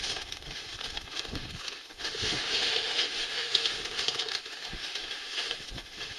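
Charcoal poured from a paper bag into a kettle grill: a dense rattling clatter of pieces tumbling against the metal bowl and each other, thickest about two to four seconds in.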